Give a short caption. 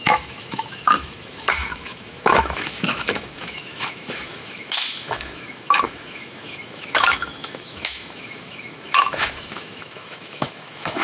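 Firewood being split into kindling.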